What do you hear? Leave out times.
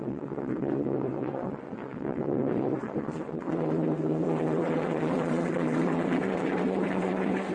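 Twin-turbo V6 of a Mitsubishi 3000GT VR-4 with upgraded 19T turbos, heard from inside the cabin at freeway speed.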